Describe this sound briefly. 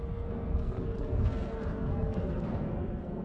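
Wind buffeting the microphone over small waves lapping at a sandy shoreline, with a few louder gusts and a faint distant engine drone.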